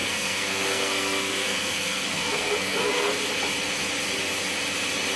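CNC milling machine cutting a brass fitting under coolant: a steady hiss, with a faint tone that comes and goes several times.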